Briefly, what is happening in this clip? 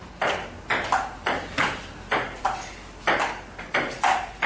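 Table tennis rally.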